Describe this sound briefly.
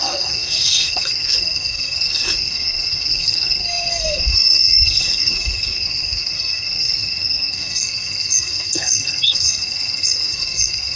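A steady, high-pitched chorus of night-calling insects.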